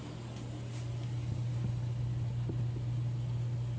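A steady low hum runs throughout, with a couple of faint light taps as a cut metal strap is handled on a plastic cutting board.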